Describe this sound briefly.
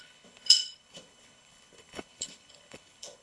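Steel wrench clinking on the rocker-arm adjusting nuts of a Pontiac V8 valve train.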